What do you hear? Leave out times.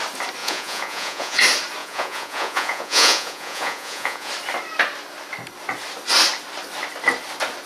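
Wooden rolling pin rolling out dough on a silicone baking mat over a wooden table.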